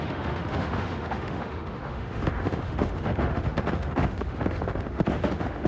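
Wind rushing over the microphone from a moving car at road speed, with irregular buffeting thumps that come more often in the second half.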